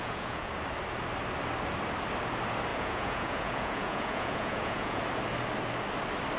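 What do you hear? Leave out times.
Steady, loud rush of flash floodwater pouring across a street, with cars driving through the deep water and pushing bow waves.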